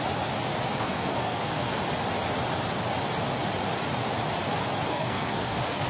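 Steady rush of water falling at a large waterfall: an even, unbroken noise.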